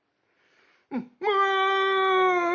Old man scream
oldman, old